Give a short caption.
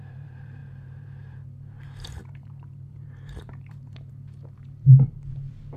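Sipping tea from a glass mug.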